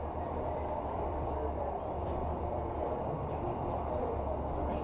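An ice resurfacer's engine running with a steady low drone, mixed with the hum of the rink.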